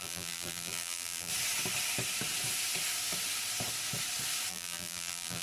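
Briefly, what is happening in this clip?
Chicken pieces sizzling in a nonstick wok while being stirred with a wooden spatula, with a steady frying hiss and frequent light scrapes and taps of the spatula.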